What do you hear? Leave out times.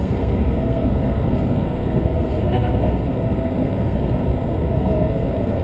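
Steady running noise of a diesel limited express train, heard from inside the passenger car: an even low rumble and hum from the moving train.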